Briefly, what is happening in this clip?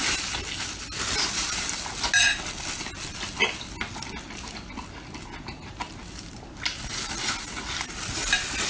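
Close-up eating sounds of a person biting, sucking and chewing on braised pork large intestine: sharp lip smacks and mouth noises.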